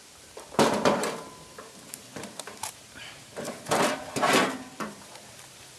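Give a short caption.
Live mud crabs being handled: their hard shells and claws clack and scrape against one another and knock down onto a metal tray, in scattered sharp knocks and clicks, some ringing briefly.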